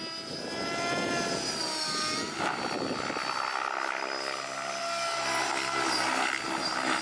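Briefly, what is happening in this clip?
Mikado LOGO 700 XXTreme electric RC helicopter flying aerobatics: the whine of its rotor blades and brushless motor runs continuously, its pitch and loudness rising and falling again and again as it manoeuvres.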